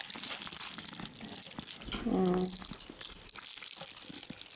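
Clear plastic wrapping on a new handbag's handles crinkling and rustling as the bag is handled, a steady crackle of many small ticks.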